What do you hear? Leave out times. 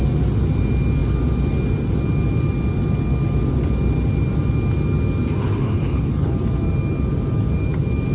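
Cabin noise of an Embraer E195 on final approach: a steady rumble of airflow and the CF34 turbofan engines with a thin, steady whine.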